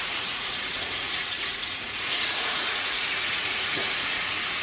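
Chicken thighs sizzling in hot cooking oil in a skillet as they start to brown, a steady hiss that grows louder about two seconds in.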